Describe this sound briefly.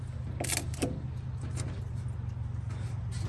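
1939 Ford 1.5-ton truck's flathead V8 idling steadily.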